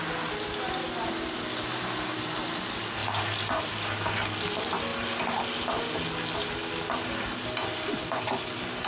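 Onions and bell peppers sizzling in a nonstick pan with soy sauce, chilli sauce and ketchup, a steady frying hiss. From about two and a half seconds in they are stirred, and the utensil clicks and scrapes against the pan many times.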